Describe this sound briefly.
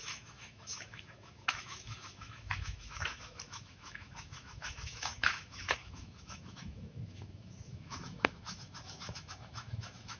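A wet, soapy dog being scrubbed with a brush during a bath: irregular scratchy rubbing and clicks.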